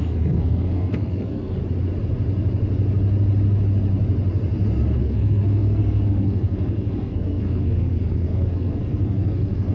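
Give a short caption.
A car driving through floodwater on a road in heavy rain, heard as a steady low rumble of engine, tyres and water under the body.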